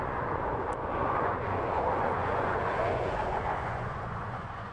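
Noise of a passing vehicle, a rushing sound that swells to its loudest about halfway through and fades toward the end.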